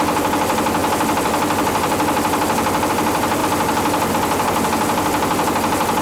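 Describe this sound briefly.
MAKTANI MT212 rice milling machine running under load, milling paddy into rice: a loud, steady, fast rattle with a constant whine.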